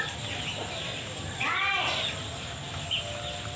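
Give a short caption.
Chickens clucking and calling now and then in a farmyard, with small birds chirping.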